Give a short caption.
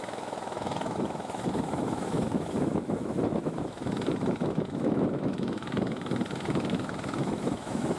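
Strong wind buffeting the microphone in irregular gusts, a dense, continuous rushing rumble.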